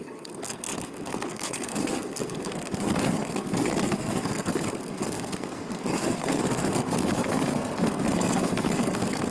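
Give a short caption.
Rushing wind and road noise on the microphone of a camera riding along on a bicycle, mixed with city traffic.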